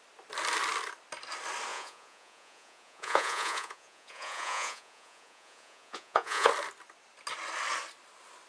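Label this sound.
drum carder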